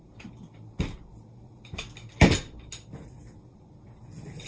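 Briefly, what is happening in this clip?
Irregular knocks and clacks of painting supplies being picked up and set down on a tabletop, including a plastic paint tray and a cup of brushes.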